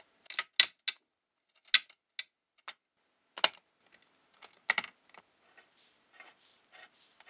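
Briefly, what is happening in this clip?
Lego Technic plastic parts clicking and snapping as they are handled and pushed together, as scattered sharp clicks.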